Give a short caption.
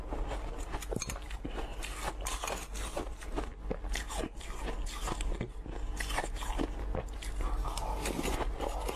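Crushed ice being crunched and chewed close to a clip-on microphone, a dense run of crackling bites, with a metal spoon scraping and clinking in a glass bowl.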